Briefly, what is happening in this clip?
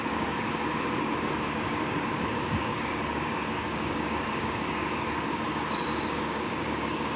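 City transit bus diesel engines running at a bus terminal, a steady drone.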